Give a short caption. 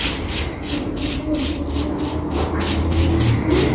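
Tint brush stroking bleach paste onto hair strands lying over a plastic bag cap.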